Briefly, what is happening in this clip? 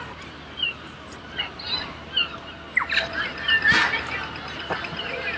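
Small birds chirping again and again over a steady low hum of city traffic.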